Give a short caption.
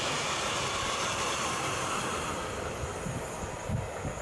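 A Siemens Vectron class 193 electric locomotive passes at the head of a mixed freight train.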